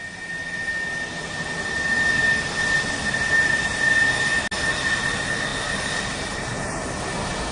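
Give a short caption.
Jet airliner engines at takeoff power, heard from inside the passenger cabin: a steady roar that fades in.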